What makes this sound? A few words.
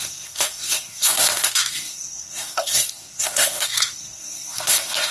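hand planter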